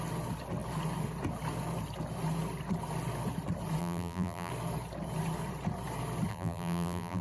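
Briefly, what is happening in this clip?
Electrolux LTC15 top-loading washing machine agitating in its wash cycle: a rhythmic churning of water and clothes over the drive's hum. The basket is turning loose because the clutch coupling does not lock it.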